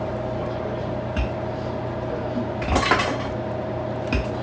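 Metal cookware clinking in a kitchen: a light clink about one and a half seconds in, a louder clatter of metal about three seconds in, and another clink near the end, over a steady hum.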